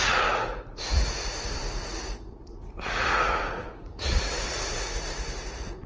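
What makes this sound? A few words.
breathing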